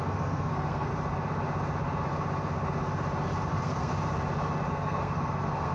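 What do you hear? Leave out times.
KiHa 66 diesel railcar running under power with a steady, loud engine drone.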